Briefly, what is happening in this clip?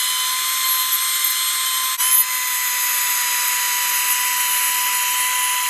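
Compact router running and cutting into pallet wood, a loud high-pitched motor whine over the hiss of the bit chewing the wood.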